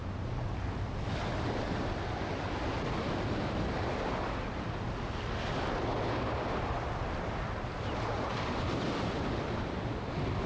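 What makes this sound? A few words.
ocean waves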